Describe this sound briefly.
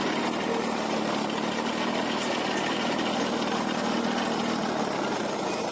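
Small tractor's engine running under load while its PTO-driven rotavator's tines churn through soil and banana stumps. It makes a loud, steady, dense clatter, and the engine note wavers slightly.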